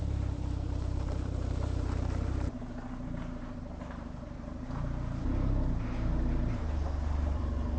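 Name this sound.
engine crane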